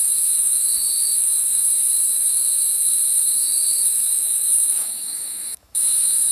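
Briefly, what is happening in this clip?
Crickets chirping continuously.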